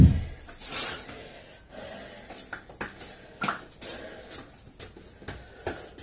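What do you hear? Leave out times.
Heavy, wheezing breaths of a man winded after kettlebell swings and burpees, with small taps from hands and feet on the mat.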